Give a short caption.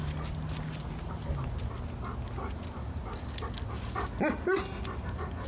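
A dog panting.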